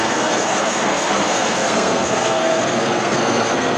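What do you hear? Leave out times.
Twin-engine jet airliners climbing out overhead, their engines giving a loud, steady rush with slowly falling and rising tones as each plane passes.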